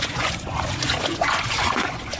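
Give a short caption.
Shallow water splashing and dripping in small irregular splashes as a wet fishing net is lifted and worked by hand in the water.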